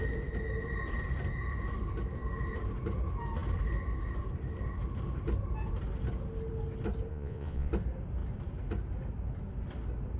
Recorded on a train while going through a windy mountain pass